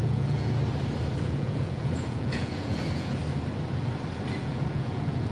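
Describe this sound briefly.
Cabin sound of a MAN NL323F city bus accelerating under a kickdown, its six-cylinder diesel running loud and hard.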